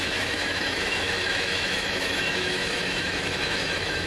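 Freight cars of a CSX manifest train rolling past close by: a steady noise of steel wheels on rail, with a faint high ringing tone.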